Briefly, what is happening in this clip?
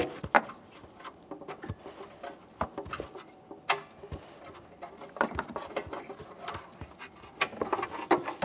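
Ratchet with a thin-wall O2 sensor socket clicking in short strokes as a downstream oxygen sensor is unscrewed from the exhaust pipe, mixed with metal clinks and knocks of the tool and sensor. The clicks come in irregular bunches.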